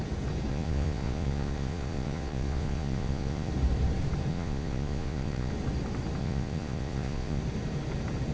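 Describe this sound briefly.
Steady cabin rumble inside an Embraer E175 airliner on the ground after landing, with its turbofan engines humming at low power.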